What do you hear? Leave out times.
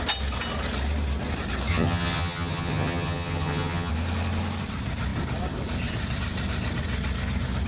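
Engines of lifted mud-bog trucks running and revving as they drive through mud.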